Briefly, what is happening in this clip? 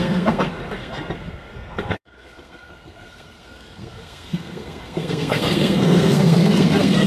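Kintetsu electric train passing close by, its wheels running on the rails.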